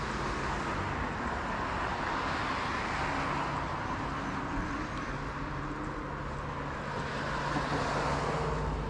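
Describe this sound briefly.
Street traffic: cars pass one after another, each swelling and fading, over a steady low rumble of city traffic.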